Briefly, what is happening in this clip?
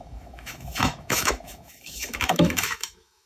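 Tarot cards handled on a tabletop: several light clicks and taps as a card is set down and the next one drawn from the deck.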